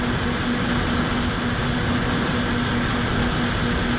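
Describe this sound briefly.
A model plane's motor and propeller hum steadily under heavy wind rush on the onboard camera's microphone, with a thin high whine above them.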